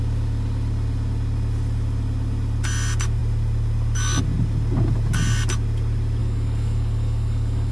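Mercedes-AMG GLA 45's turbocharged four-cylinder idling, heard as a steady low hum inside the cabin, with the performance-exhaust valve held open by a disconnected connection. Five short high-pitched bursts come at uneven intervals, and a few soft knocks come about halfway through.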